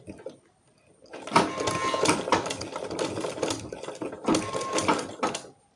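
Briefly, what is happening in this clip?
Black domestic sewing machine stitching through stiff marco board, foam breast pad and fabric in two runs with an even, rapid rhythm.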